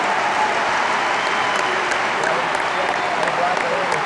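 Crowd applauding: a steady patter of many hands clapping.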